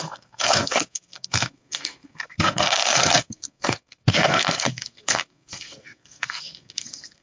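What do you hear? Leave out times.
Foil-wrapped trading-card packs being pulled out of a cardboard hobby box and stacked: irregular rustling, crinkling and scraping of wrappers against cardboard.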